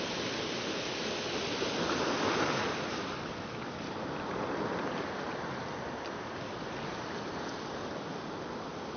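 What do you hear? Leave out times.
Ocean surf breaking and washing across a flat rock ledge.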